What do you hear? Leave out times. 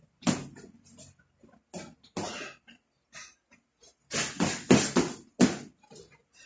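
Boxing gloves landing on a raised glove guard in irregular single punches and short combinations.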